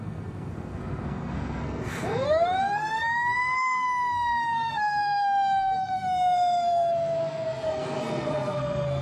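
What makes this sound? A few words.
fire truck siren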